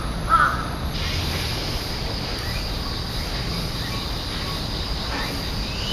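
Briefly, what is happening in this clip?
Outdoor ambience with a steady high buzz.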